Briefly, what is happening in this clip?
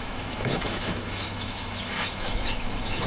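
A ratchet wrench tightening the brake caliper bracket bolts on a car's front hub: scattered clicks and metal knocks.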